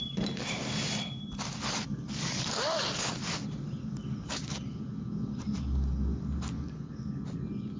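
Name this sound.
truck engine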